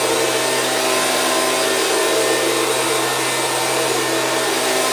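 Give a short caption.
Stihl BG 86C handheld leaf blower's two-stroke engine and fan running steadily at a constant speed.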